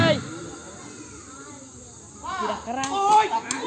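Spectators and players shouting and calling out. A loud shout trails off just after the start, there is a quieter lull of about two seconds, then several voices rise again with a few sharp knocks among them.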